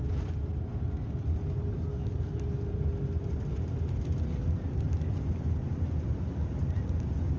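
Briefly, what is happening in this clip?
Airbus A300 cabin noise during landing: a steady low rumble of the engines and airframe.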